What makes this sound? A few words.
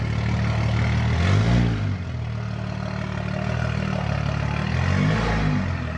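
car engine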